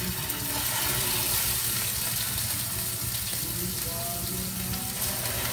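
Raw chicken thigh pieces laid into hot oil in a stainless steel pan: the sizzle starts suddenly as the first piece goes in and carries on as a steady frying hiss. It flares briefly again near the end as another piece is added.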